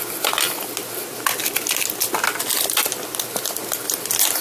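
Thin plastic wrapping crinkling in irregular crackles as a small toy blind pack is handled and opened by hand.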